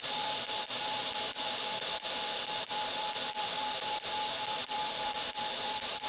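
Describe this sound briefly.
TIG welding arc on a stainless steel tube, a steady hiss with a steady high whine.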